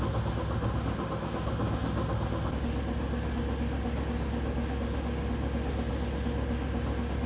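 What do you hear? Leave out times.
Steady low hum and hiss of milking-parlor machinery, changing abruptly in pitch and level several times.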